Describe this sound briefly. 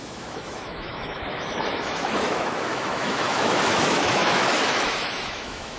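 Small waves breaking and washing up a sandy beach.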